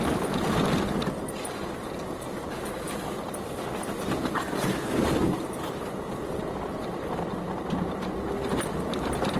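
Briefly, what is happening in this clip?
Off-road vehicle driving slowly over a rough, muddy dirt track, heard from inside the cab: the engine runs steadily under tyre and body noise, with scattered knocks and rattles from the bumpy ground.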